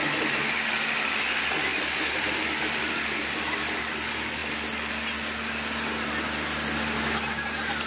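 Fire truck's engine running steadily at low speed as the truck rolls slowly past, a low rumble under a constant hum.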